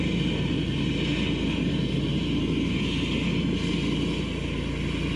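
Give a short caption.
High-pressure drain jetter's engine and pump running steadily at working speed while its jet hose is fed into the drain line.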